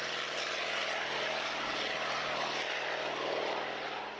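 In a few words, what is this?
aircraft engine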